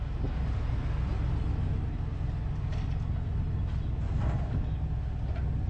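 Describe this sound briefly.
Ford Super Duty pickup engine idling steadily.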